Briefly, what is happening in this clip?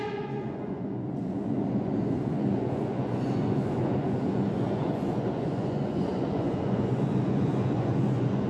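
New York City Subway R142 train arriving on the express track.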